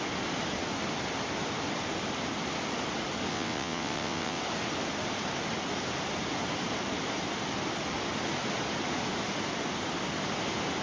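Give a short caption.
Fast river water rushing over rocks and a gravel bar in white-water rapids, a steady, even noise with no let-up.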